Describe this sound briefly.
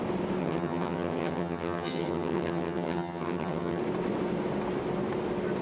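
Steady drone of a passenger ferry under way, heard inside its cabin.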